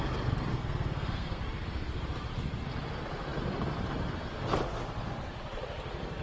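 Motorcycle running along a road, recorded from the bike, with a steady low rumble and wind on the microphone. A short knock about five seconds in.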